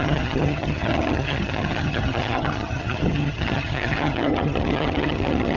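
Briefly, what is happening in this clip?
Mountain bike clattering and rattling over rough dirt trail, with irregular knocks over a steady rush of noise.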